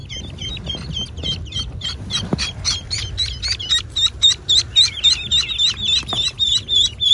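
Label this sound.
duckling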